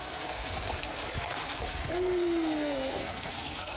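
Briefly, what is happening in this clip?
Steady splash and trickle of a pool's water jet arcing into the pool.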